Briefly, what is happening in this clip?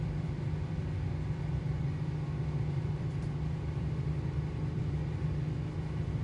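Inside a Northern Ireland Railways Class 4000 (C4K) diesel multiple unit running at speed: the steady rumble of the train's diesel engine and its wheels on the track, with a constant low drone and no change in pace.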